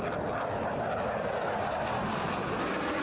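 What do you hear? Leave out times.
F-16 Fighting Falcon fighter jet in flight.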